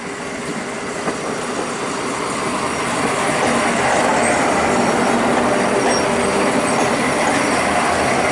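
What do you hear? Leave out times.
Two SNCF BB 67400 diesel-electric locomotives, working together at the head of a Corail train, pass close by. Their Pielstick V16 diesel engines run with a steady drone that grows as they approach and is loudest as they go past, with clicks of wheels over rail joints.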